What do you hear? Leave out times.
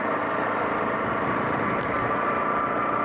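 Honda CG 125 Fan single-cylinder four-stroke engine running as the motorcycle rides along.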